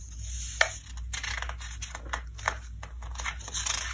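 Paper rustling with a few soft clicks as a hand handles and turns a page of a paperback picture book.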